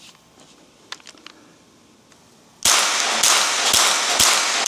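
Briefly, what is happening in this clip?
Ruger 10/22 semi-automatic .22 LR rifle fired without a suppressor, using subsonic ammunition.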